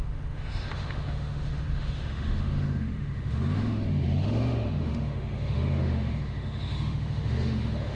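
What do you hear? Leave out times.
Off-road racing buggy engine revving hard.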